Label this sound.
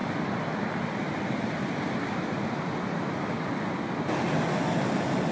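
ambient noise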